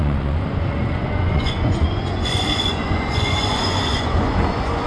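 City tram rolling past with a steady low rumble, its steel wheels squealing on the rails in thin high tones from about two to four seconds in.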